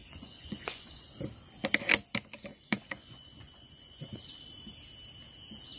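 A few light clicks and knocks from a scoped air rifle being shouldered and aimed, mostly around one and a half seconds in, over a steady high insect drone.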